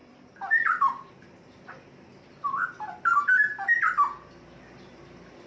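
Straw-headed bulbul (cucak rowo), a male, singing in two bursts of loud, liquid whistled phrases that glide up and down: a short one about half a second in and a longer, richer phrase from about two and a half seconds in.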